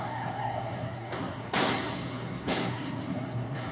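Roller hockey sticks and puck striking: four sharp cracks that echo around the indoor rink. The loudest comes just under two seconds in.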